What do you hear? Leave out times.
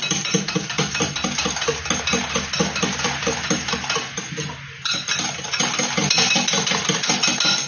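Hand wire whisk beating egg and sugar batter in a glass bowl, fast even strokes of the wires against the glass.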